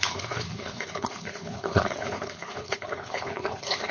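Thick tomato gravy simmering in a pan, bubbling faintly with many small pops.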